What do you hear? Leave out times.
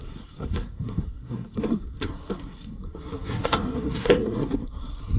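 Irregular clicks, taps and small knocks of hands working wires and metal fittings behind a tractor's dash, over a low rumble.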